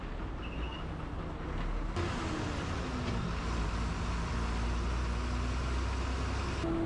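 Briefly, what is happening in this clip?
City bus engine running and road noise heard from inside the bus, the engine pitch rising and falling as it pulls away and drives.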